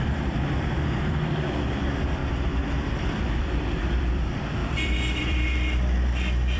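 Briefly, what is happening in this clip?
Road traffic: a steady low rumble of engines and tyres.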